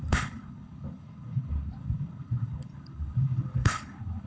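Two sharp clicks about three and a half seconds apart, over a faint low hum.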